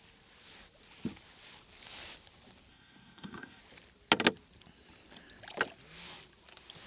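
Gear and hands knocking against a small fishing boat: a few sharp knocks and clatters, the loudest a quick pair about four seconds in, over a soft hiss of water and wind.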